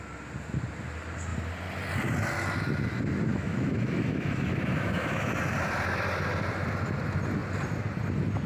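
Motor vehicle engine running close by on the road, over a steady low hum. It grows louder about two and a half seconds in and stays loud until near the end.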